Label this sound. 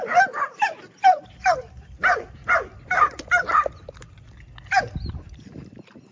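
dog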